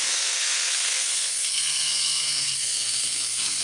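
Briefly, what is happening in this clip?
Angle grinder with a cut-off wheel cutting into a small fan motor's steel housing. It makes three cuts.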